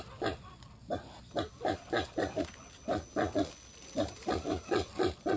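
A pig grunting in a rapid series of short, downward-sweeping grunts, several a second, with a brief pause about a second in.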